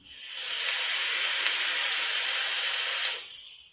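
A long hit drawn through a Vandy Vape Bonza rebuildable dripping atomizer: a steady hiss of air pulled past the firing coils. It lasts about three seconds and tails off shortly before the end.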